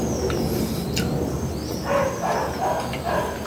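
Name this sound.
spoon on plate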